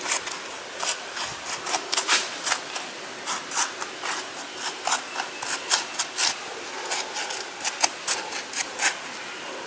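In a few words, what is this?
seed sowing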